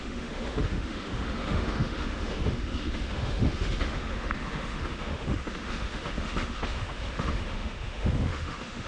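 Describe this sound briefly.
Trek Slash 7 full-suspension mountain bike ridden down a dirt flow trail: tyres rolling on the dirt and the bike rattling and clattering over bumps, with wind rumbling on the microphone.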